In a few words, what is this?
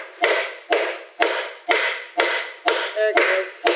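hammer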